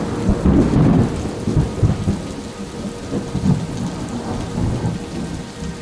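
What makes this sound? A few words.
thunderstorm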